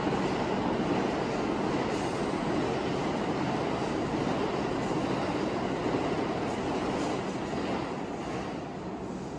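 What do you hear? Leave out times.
A New York City IRT subway train pulling out of the station and running off into the tunnel.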